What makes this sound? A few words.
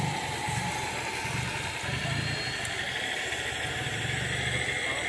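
RC model vehicle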